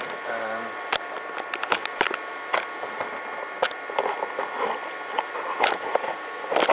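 Steady whine from a running moving-head stage light, with sharp clicks and knocks every second or two and a short rattling cluster about six and a half seconds in.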